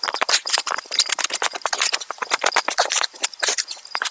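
Steel wool pad rubbed back and forth over the finished surface of a wooden tabletop, a dense, crackly scratching made of many small irregular clicks.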